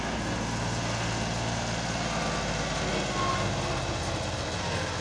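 Tractor diesel engine running steadily as it slowly pulls a trailer heaped with sand.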